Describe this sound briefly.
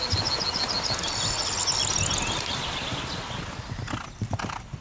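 Horse galloping on grass cross-country: a low thud as it lands over a fence.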